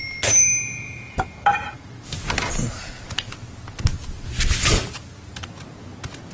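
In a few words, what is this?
alarm clock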